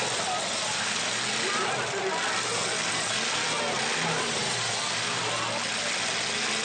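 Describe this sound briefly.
Several unmuffled demolition-derby car engines running and revving in a dirt arena.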